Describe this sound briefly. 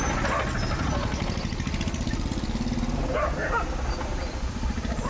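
Voices and a dog barking, with many short calls scattered through the first two-thirds, over a steady low rumble.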